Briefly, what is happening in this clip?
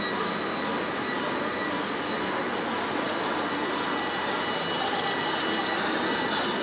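Steady background noise of a busy exhibition hall.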